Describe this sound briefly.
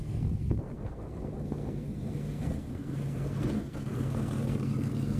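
Speed skiff's engine running hard as the boat passes close by, its pitch shifting up and down several times, with wind noise on the microphone.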